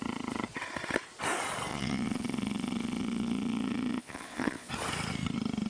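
Leopard rumbling loudly in a rapid, purr-like pulse, broken twice by loud breaths, while its head is scratched: the sound of a contented big cat enjoying the scratching.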